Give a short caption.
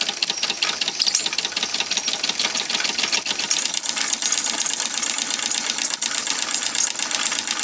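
Wilesco D430 Lokomobile live steam model engine running with its chain drive, a rapid mechanical clatter.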